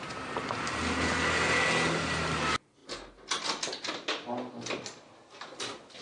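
Outdoor street ambience with footsteps and a vehicle getting louder, cut off abruptly about two and a half seconds in. It gives way to a quieter room where a door latch clicks and a wooden door knocks as it is opened.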